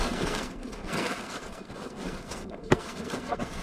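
Cardboard boxes and packing material rustling and scraping as they are dug through and unpacked by hand, with one sharp knock about three seconds in.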